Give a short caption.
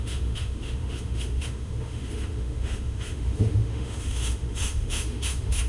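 Standard aluminum double-edge safety razor with a Kai blade scraping through lathered stubble on the neck and jaw, in runs of quick short strokes with pauses between them.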